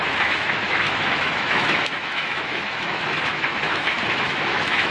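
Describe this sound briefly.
Hail mixed with heavy rain pelting a wet road and parked vehicles.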